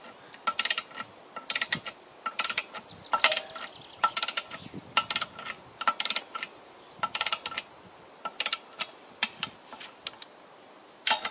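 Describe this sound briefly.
Socket ratchet clicking in quick runs of sharp clicks, with short pauses between, as the bolts of a clutch pressure plate are run down onto the flywheel.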